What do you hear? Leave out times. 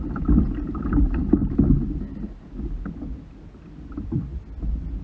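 Water sloshing and splashing against the hull of a Hobie Pro Angler 12 fishing kayak moving slowly through choppy water, with wind rumbling on the microphone.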